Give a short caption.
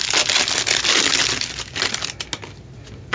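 Foil trading-card pack wrappers being torn open and crinkled by hand, in several long stretches of rustling with short pauses between.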